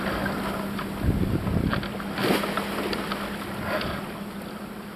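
Wind on the microphone and water rushing along the hull of a Farr 30 racing keelboat sailing downwind, with a low steady hum underneath. A few knocks and thuds on the boat come around one and a half and two and a half seconds in.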